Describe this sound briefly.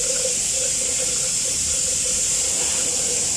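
Liquid pouring from a plastic gallon jug into a truck's coolant filler neck, a steady pour as the cooling system is refilled.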